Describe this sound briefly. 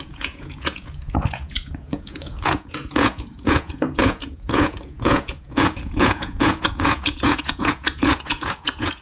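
Close-miked chewing of a mouthful of 4-cheese Buldak stir-fried noodles.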